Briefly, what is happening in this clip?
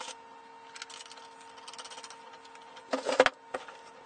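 Small metal clicks, taps and rattles as step pulleys, washers and nuts are handled and fitted onto the threaded spindle of a homemade wooden lathe headstock.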